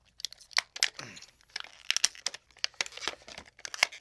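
Clear plastic packet crinkling and crackling in irregular bursts as it is handled and torn open.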